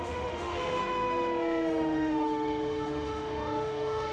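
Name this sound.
passing train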